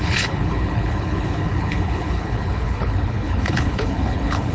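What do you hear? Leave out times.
Steady low rumble.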